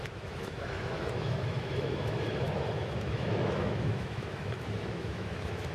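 Boeing 737 jet engines at take-off thrust as the airliner climbs away after lift-off: a loud, deep rumbling roar that swells about two and a half to three and a half seconds in.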